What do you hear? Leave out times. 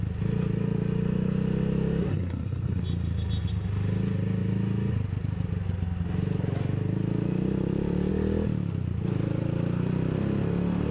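Keeway CR152 motorcycle's single-cylinder engine running under way, heard from the bike-mounted camera. Its note rises and drops several times with throttle and gear changes.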